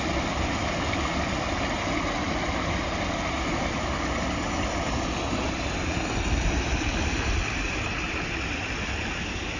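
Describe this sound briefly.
A shallow stream running over stones and a small weir, a steady rushing and splashing of water.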